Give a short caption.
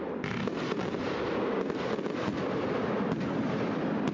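Large professional fireworks display.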